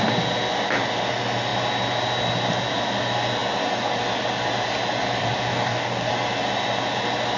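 Hand-held hair dryer running steadily, a constant whir of motor and rushing air with a low hum. One short click about half a second in.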